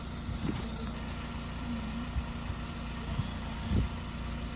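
Car engine idling steadily with a low hum, with a few soft thumps as ears of sweet corn are handled into a bag, the loudest about four seconds in.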